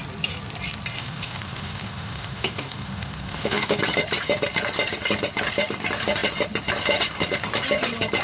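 Mushroom fried rice sizzling in a hot wok. About three and a half seconds in, a metal spoon starts stirring and tossing the rice, scraping against the wok in quick, irregular strokes that are louder than the sizzle.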